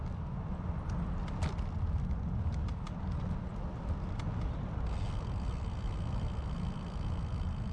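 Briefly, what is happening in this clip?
Road and wind noise of a moving car.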